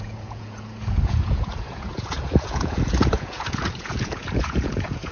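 Water splashing and sloshing around legs wading through a shallow, stony river, in irregular strokes, with wind on the microphone. A low steady hum stops about a second in, when the splashing starts.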